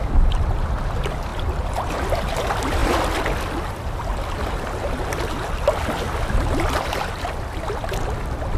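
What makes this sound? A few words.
waves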